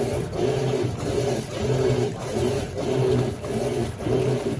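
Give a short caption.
Electrolux Turbo Flex LQ11 top-load washing machine agitating a full tub: the motor hums and the agitator churns the laundry back and forth in a steady, repeating rhythm.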